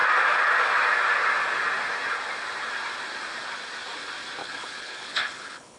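A steady hiss fading gradually away, with a short sharp click about five seconds in.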